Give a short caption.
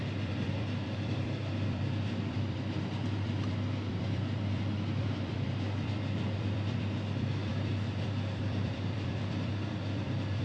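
Steady low hum of a teppanyaki restaurant's room noise.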